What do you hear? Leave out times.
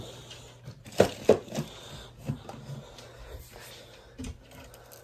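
Handling noise.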